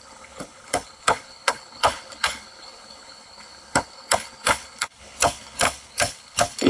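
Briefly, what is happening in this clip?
Hammer driving nails into wooden planks.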